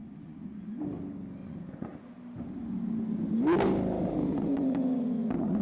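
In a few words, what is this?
sports car engine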